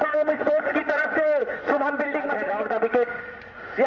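A man speaking continuously: Hindi cricket commentary.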